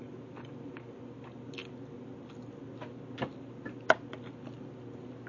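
Someone eating ramen noodles: a metal fork clicks and scrapes against a plastic container, with soft chewing. The sharpest click comes about three and a half seconds in. A low steady hum runs underneath.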